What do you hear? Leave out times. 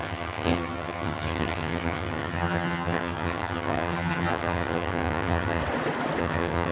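Water rushing and splashing steadily along a narrow irrigation ditch, pouring through a gap beside a concrete block and over rocks.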